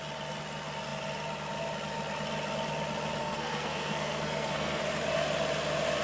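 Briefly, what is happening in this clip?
Kubota L5018 tractor's diesel engine running under load as its rotary tiller churns through dry ground.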